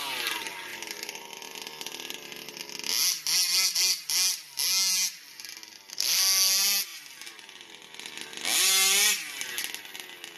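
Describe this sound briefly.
Large-scale RC buggy's small two-stroke engine revving hard again and again, rising in pitch with each throttle burst and falling back to a lower note between bursts as the car is driven about.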